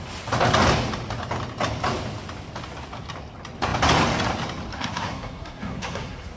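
Corrugated metal roll-up door rattling as two hurricane wind gusts strike it, about half a second in and again about three and a half seconds in, each dying away over a couple of seconds.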